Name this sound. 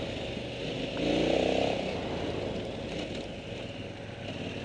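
motorcycle engine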